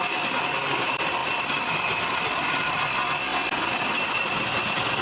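Table saw running steadily, its blade spinning with a thin high whine over the motor noise, while a wooden board is fed across the table.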